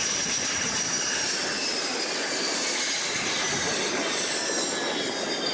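CASA C-295M transport's twin Pratt & Whitney PW127 turboprop engines running on the ground with the propellers turning: a loud, steady rush with a high whine that slides slowly lower from about a second in.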